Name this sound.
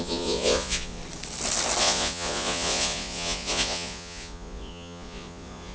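plastic wrap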